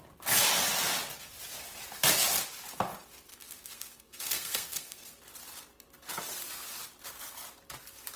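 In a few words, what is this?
plastic wrap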